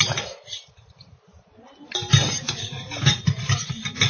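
Metal fork and spoon clinking and scraping against a bowl as noodles are stirred, a short burst at the start and a longer run of clatter from about two seconds in.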